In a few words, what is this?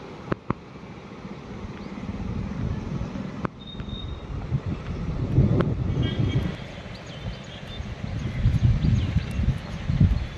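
wind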